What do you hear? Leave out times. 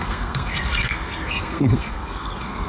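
Scattered short bird chirps and high peeps over a steady outdoor background hum.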